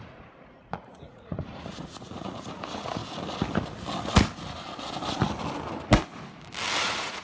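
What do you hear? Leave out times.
Ground-level consumer fireworks going off: fountains hissing and crackling in swells, with several sharp bangs scattered through.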